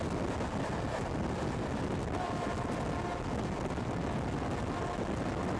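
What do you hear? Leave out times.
Steady rush of wind and rolling noise from a passenger train carriage running at speed, heard at an open carriage window with wind on the microphone.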